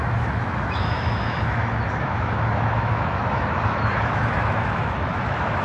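Steady outdoor noise, a low rumble under a hiss, with a short high-pitched call about half a second in.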